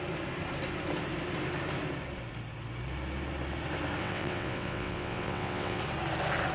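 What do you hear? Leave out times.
Range Rover Classic crawling slowly over rocks, its engine running low and steady, with a few sharp clicks of stones under the tyres.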